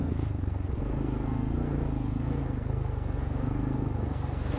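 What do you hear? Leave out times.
ATV engine running steadily while riding a trail, with the engine note shifting slightly as the throttle changes.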